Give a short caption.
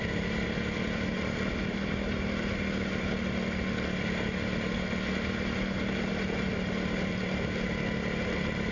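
Quarter midget race car's small single-cylinder engine running steadily at racing speed, heard close up from on board, its pitch rising and dipping slightly through the laps.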